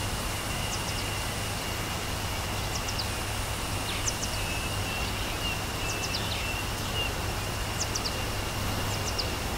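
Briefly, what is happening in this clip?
Steady rushing of a waterfall.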